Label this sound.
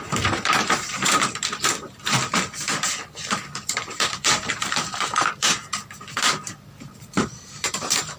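plastic sheet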